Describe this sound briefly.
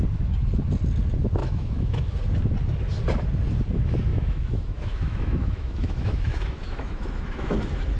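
Wind rumbling on the camera's microphone, with irregular footsteps and knocks on the walkway steps beside a roller coaster's lift hill.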